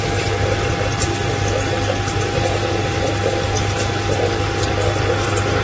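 Aquarium equipment running: a steady low hum with faint water trickling and small scattered ticks.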